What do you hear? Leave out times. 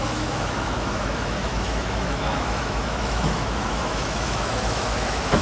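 Water from a hose spraying and splashing onto a wet floor, a steady hiss, over a steady low hum.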